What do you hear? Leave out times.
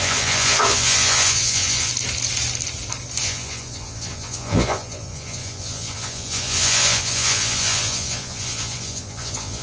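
Egg-battered pollack fillets sizzling in oil on a griddle pan.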